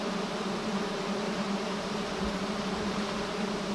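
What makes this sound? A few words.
bee swarm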